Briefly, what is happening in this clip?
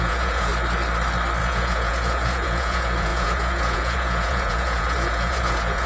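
A steady mechanical hum that holds the same level throughout.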